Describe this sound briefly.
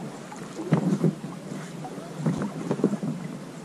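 A small boat drifting on a river: faint steady water and wind noise.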